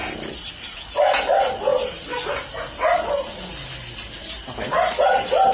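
French bulldog whining in short yelping cries, two quick runs of four about four seconds apart with a few single cries between, over a steady high insect trill.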